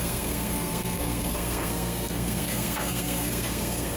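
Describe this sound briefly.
Metal tongs clicking a few times against the grill grates as two bone-in ribeye steaks are flipped on a hot gas grill, over a steady hum and hiss.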